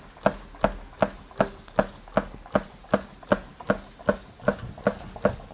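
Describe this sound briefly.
Homemade tin-can Stirling engine running steadily.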